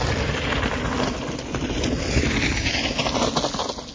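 Mountain bike tyres crunching over loose gravel as a rider pedals past close by, the crunching fading as the bike moves away near the end.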